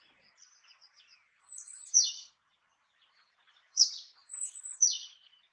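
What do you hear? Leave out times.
Great tit calling.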